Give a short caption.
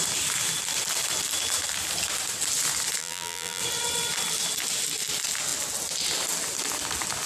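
Clear plastic bag crinkling and rustling as potassium permanganate crystals are poured out of it onto a concrete floor, with the granules crackling and pattering.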